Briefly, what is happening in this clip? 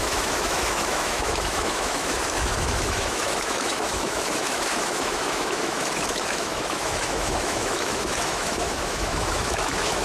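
Steady hiss of wind and choppy sea, with low rumbles of wind buffeting the microphone now and then.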